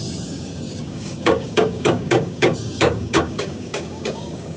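A hammer striking metal in a fast run of about seven loud blows, roughly four a second, starting about one and a half seconds in, followed by lighter taps.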